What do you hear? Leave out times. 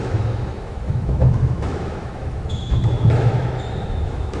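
Squash rally.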